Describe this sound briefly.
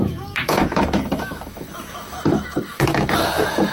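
Pool balls clacking: the cue tip hitting the cue ball and balls knocking together.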